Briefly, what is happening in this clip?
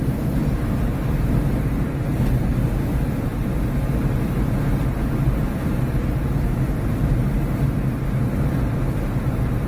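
Car driving on a sealed road, its engine and tyres making a steady low rumble as heard from a dashcam inside the car.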